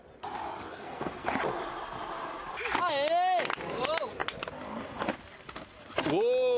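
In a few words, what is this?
skateboard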